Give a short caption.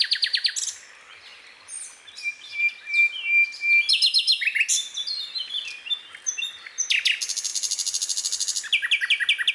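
Nightingale singing.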